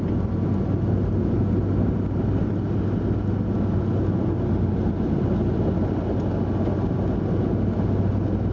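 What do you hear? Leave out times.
Vehicle engine droning steadily with tyre and road noise while driving on a snow-covered road, heard from inside the cabin.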